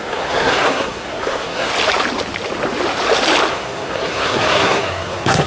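Shallow stony creek running, with swishing that swells and fades about once a second, and a single sharp click near the end.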